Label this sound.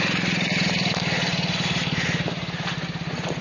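motorcycle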